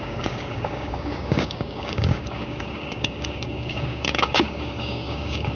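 Duct tape being pulled off the roll and torn, with a short loud rip about four seconds in, amid small crackles of the garden cloth being handled.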